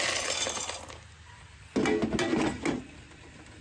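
Loose shelled corn kernels rattling in a short hiss that fades within about a second, then a few sharp clinks of kernels about two seconds in.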